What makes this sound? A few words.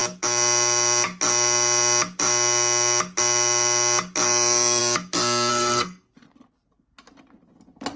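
alarm horn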